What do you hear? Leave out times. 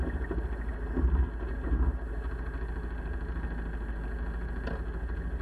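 ATV engine running under way on a dirt trail.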